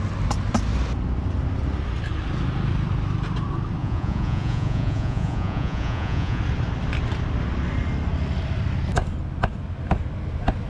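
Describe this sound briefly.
Street ambience with a steady rumble of traffic, and a cleaver now and then knocking sharply on a chopping board as grilled pork is chopped.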